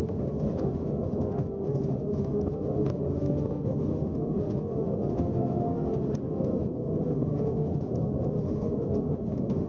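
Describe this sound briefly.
Subaru rally car heard from inside the cabin at speed on a gravel stage. The engine runs under load as the car accelerates, its pitch climbing in a few sweeps, over a constant roar of tyres on gravel with stones ticking against the underbody.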